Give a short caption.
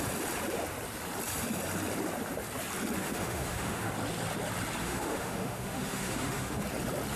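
Small river waves lapping and washing onto a sandy shore in soft, repeated swells, with a low rumble of wind on the microphone.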